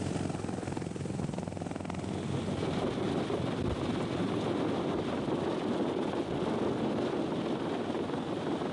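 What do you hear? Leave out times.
Sikorsky CH-53E Super Stallion heavy-lift helicopter's rotors and turbine engines running steadily while it hovers and flies with an armoured vehicle on an underslung sling load.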